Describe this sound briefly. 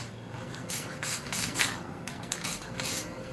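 Aerosol spray paint cans hissing in many short bursts and a few longer sprays, with now and then a sharp clink of a round metal lid or plate being set down on the painting as a mask.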